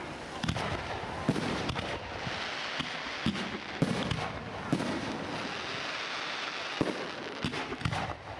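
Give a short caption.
Professional fireworks display: a rapid, irregular run of sharp bangs from launching and bursting shells over a continuous hiss.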